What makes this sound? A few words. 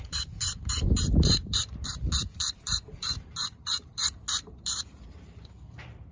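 ratchet wrench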